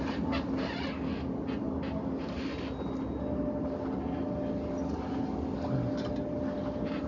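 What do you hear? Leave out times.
Steady hum inside a stationary E257 series express train car.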